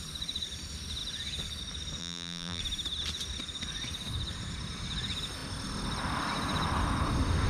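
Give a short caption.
Insects chirping in a steady, high, pulsing trill.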